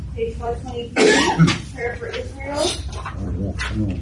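A person coughs once, sharply, about a second in, with faint murmured voices around it.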